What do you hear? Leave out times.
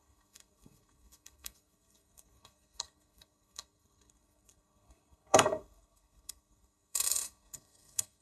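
Small parts being worked by hand: faint, scattered clicks and ticks of a hex driver turning a tiny screw in the plastic wheel hub of an RC buggy.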